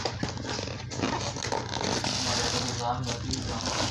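Cardboard parcel and the plastic packaging inside it being pulled and worked at by hand: irregular crinkling, rustling and scraping as it resists opening.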